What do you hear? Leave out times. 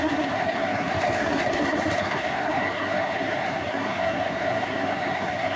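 Small Chinese metal lathe running steadily, driving a gear cutter that is cutting a tooth space in a gear blank fed up through it on a vertical mill slide.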